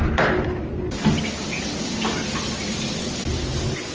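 Shower running: a steady spray of water that starts about a second in, after two brief knocks.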